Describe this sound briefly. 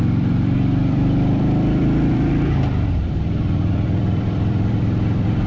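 Harley-Davidson Fat Boy Lo's V-twin engine under way.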